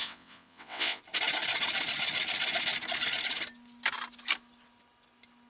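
A small electric power tool runs for about two seconds, starting about a second in and cutting off abruptly. A few sharp taps and clicks of tools being handled on the bench come before and after it.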